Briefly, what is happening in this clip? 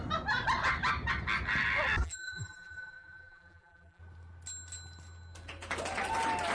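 Small metal desk bell rung by a pug pressing it with its paw: clear dings that ring on.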